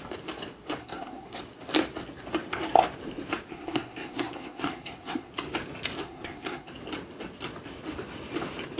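Close-up eating sounds: chewing a wrap of raw yellowtail in napa cabbage with ssamjang, heard as an irregular run of small crisp clicks and crunches. The two loudest come about one and a half and two and a half seconds in.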